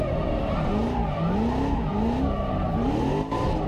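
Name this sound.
drift car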